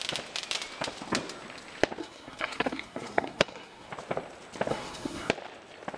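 Fireworks going off: many bangs and crackles at irregular intervals, with a few louder, sharper bangs among them.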